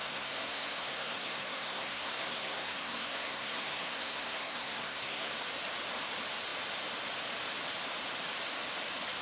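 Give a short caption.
Small woodland waterfall: water cascading over rocks in a steady, unbroken rush, strong in the hiss range.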